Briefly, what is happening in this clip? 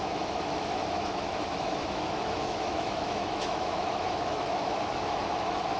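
Taichung MRT Green Line metro train running at a steady speed on elevated track, an even, unbroken rolling and motor sound heard from inside the car.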